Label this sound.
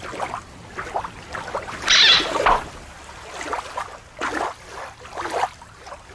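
water splash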